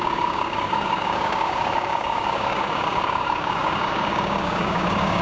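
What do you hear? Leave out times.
Engine of a fire-rescue truck idling close by: a steady hum.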